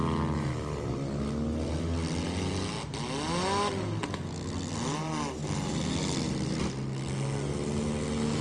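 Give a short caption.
Several demolition derby cars' engines revving up and down, overlapping, as the cars ram and shove each other. Now and then a sharp bang of a car hitting another.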